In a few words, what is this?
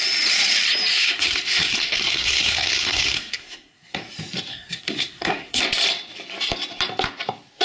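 power tool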